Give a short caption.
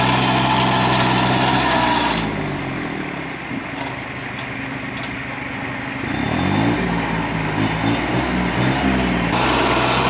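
Kubota 21 hp compact tractor's diesel engine running under load, driving a rotary weeder and ridger that churns soil between sugarcane rows.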